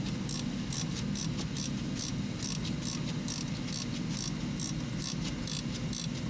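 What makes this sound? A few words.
ratchet wrench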